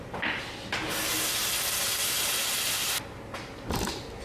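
Kitchen tap running into a stainless saucepan for about two seconds and shut off sharply, then a knock as the pot is set down.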